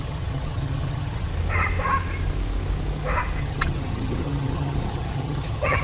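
A dog barking three times, short barks a second or more apart, over a steady low rumble, with one sharp click about three and a half seconds in.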